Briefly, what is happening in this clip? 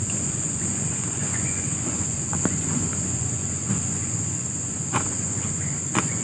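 Steady high-pitched chorus of forest insects. Over it come scattered short rustles and crunches of dry leaf litter and backpack fabric as a person steps about and handles a large backpack.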